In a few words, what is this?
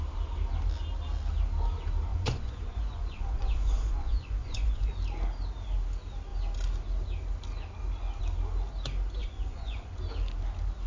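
rooster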